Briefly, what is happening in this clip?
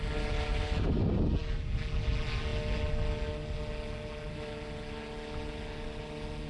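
Flite Wing 200 RC helicopter flying overhead, its electric motor and rotor making a steady whine.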